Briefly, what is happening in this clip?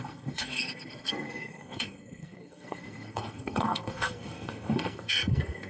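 Metal spoon clinking and scraping against a stainless steel plate while rice and noodles are scooped up. The knocks come irregularly.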